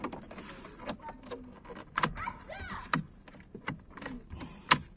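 Plastic latches of an Opel Vectra B turn-signal and light switch unit snapping into the steering-column switch housing as it is pressed home: sharp clicks about two seconds in and again near the end, amid light plastic handling noise.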